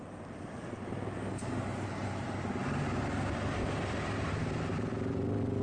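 Large tour coach passing close, its diesel engine running with heavy tyre and road noise, growing louder over the first couple of seconds and then holding steady.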